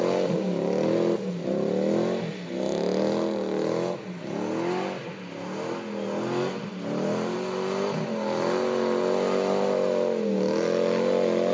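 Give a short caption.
Lifted Toyota Hilux pickup's engine revving hard again and again, its pitch surging up and dropping back with each burst of throttle as the truck spins its mud tyres through a muddy paddock.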